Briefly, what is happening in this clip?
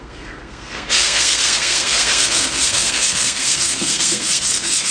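Hand sanding painted wood with sandpaper, back-and-forth strokes.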